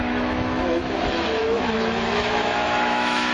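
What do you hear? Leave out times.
Race car engine at full throttle climbing a hill.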